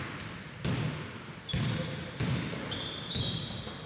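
Basketball dribbled on a hardwood gym floor, five steady bounces a little faster than one a second, with high short squeaks of sneakers on the court in the second half.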